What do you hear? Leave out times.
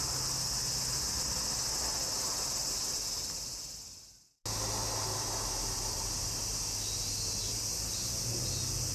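Steady, high-pitched chorus of insects buzzing without a break.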